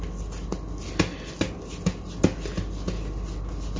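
Hands shaping a ball of soft yeast dough on a countertop: rubbing and tucking the dough, with a series of short light slaps and pats from about half a second in.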